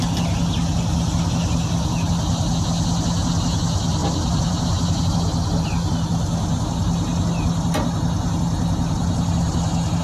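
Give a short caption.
A motor vehicle engine running steadily, an even low hum with one constant tone.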